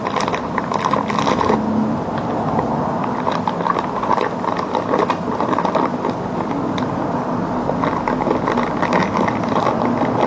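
A person chewing Djungelvrål salty liquorice sweets, with small crackling rustles from the plastic sweet bag handled in his hands.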